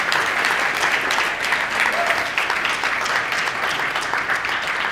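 Audience applauding steadily, a roomful of hands clapping.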